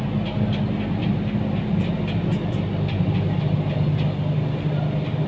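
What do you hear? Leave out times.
A steady, loud low machine-like hum, with scattered faint clicks over it.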